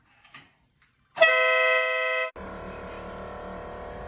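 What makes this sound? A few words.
horn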